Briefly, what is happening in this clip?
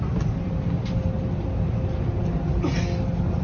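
Steady low rumble of an Airbus A321neo's cabin during boarding at the gate, the engines not yet started, with a few faint clicks over it.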